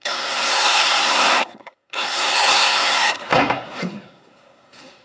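DeWalt circular saw cutting half-inch plywood in three short runs, each about a second and a half, with brief gaps between them. A sharp knock about three seconds in ends the last cut, and the sound dies away.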